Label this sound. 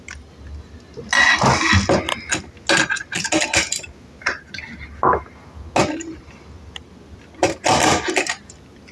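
plastic toy parts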